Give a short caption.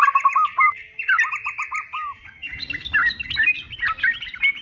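Yellow-vented bulbuls (trucukan) chattering in a dense chorus of short, overlapping phrases repeated with brief gaps, used as a lure recording to get caged birds singing.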